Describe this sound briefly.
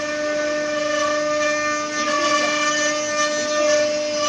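Spindle of a multi-head 4-axis CNC wood router running at speed while carving a wooden workpiece: a steady high whine over an even hiss of cutting.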